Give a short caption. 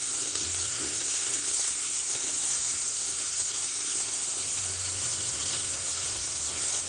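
Okra frying in hot oil in a covered pan: a steady sizzle.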